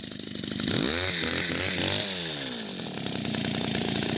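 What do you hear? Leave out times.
Two-stroke hedge cutter engine being restarted after cutting out, its carburettor mixture screw just turned back down half a turn.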